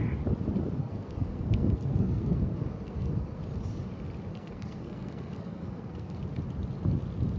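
Wind buffeting an outdoor microphone: an uneven low rumble, stronger for the first few seconds and easing after.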